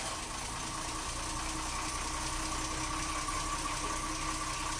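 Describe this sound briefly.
1942 Ford truck engine running steadily just after being started, with a mechanical clatter over the hum.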